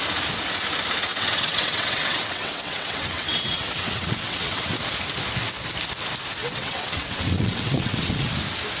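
Heavy rain pouring onto a flooded street, a steady hiss of drops on standing water. About seven seconds in, a louder low rumble rises briefly over it.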